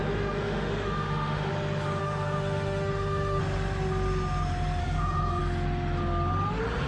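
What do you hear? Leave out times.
Moffett truck-mounted forklift's engine running.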